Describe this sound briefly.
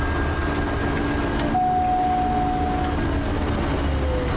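Quest Kodiak turboprop engine and propeller running steadily at low power while taxiing, with a thin high turbine whine over the drone.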